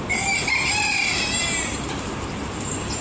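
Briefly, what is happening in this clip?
Birds calling outdoors.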